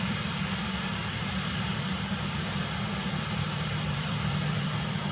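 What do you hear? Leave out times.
Boeing 737-800's CFM56-7B jet engines running steadily at low thrust as the airliner taxis, a steady whine over a low hum.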